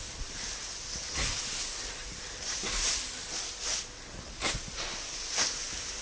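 Dry straw rustling and swishing as pitchforks lift and toss it to spread fresh bedding, a series of short swishes about one a second over a steady hiss.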